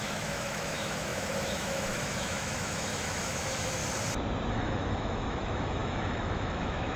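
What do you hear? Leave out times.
Steady outdoor background noise with a low mechanical hum.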